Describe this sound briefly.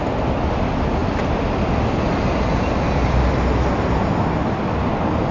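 Steady city traffic and road noise heard from a moving bicycle: a low, even rumble with no single event standing out.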